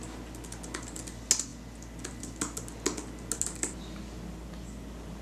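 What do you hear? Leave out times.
Typing on a MacBook Pro laptop keyboard.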